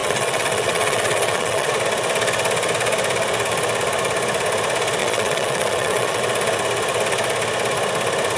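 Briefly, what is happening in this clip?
8mm film projector running: a steady, unchanging mechanical whir with several fixed tones in it.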